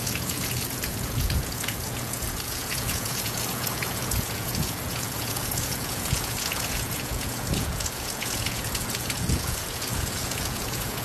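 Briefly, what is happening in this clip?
Moderate rain falling steadily, a dense patter of drops, with gusts of strong wind surging low now and then.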